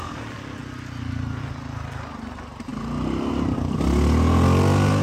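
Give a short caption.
Off-road vehicle engine under hard riding, revving up and easing off again and again, the pitch climbing with each pull.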